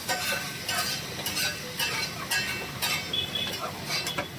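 A metal masher mashing and stirring pav bhaji on a large flat tawa griddle, clinking and scraping against the griddle about twice a second over a steady sizzle of the cooking bhaji.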